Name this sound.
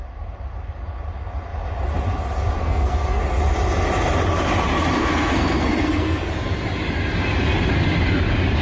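passenger train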